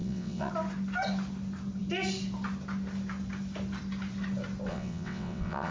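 A dog giving two short whines, about a second and two seconds in, the second one louder.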